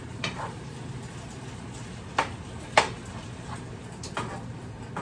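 A spatula stirring ground beef in a skillet, knocking against the pan four times, the loudest knock about three seconds in, over a faint steady frying sizzle.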